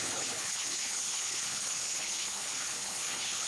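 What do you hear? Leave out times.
Fish fillets sizzling steadily in hot fat in a frying pan.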